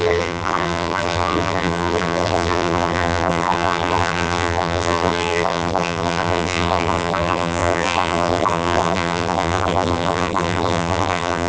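Thick fish curry (meen kulambu) boiling in a pot, its bubbles bursting in many small, irregular pops and plops, with a few louder pops past the middle.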